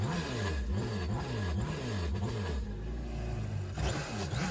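Supercharged four-cylinder engine of a Yamaha FX SHO jet ski being revved in a run of quick throttle blips, settling to idle about three seconds in, then blipped twice more near the end. It is a throttle-response check after a 1000cc injector upgrade; the engine picks up cleanly, with no dead spots.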